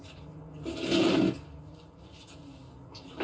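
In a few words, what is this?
plastic chair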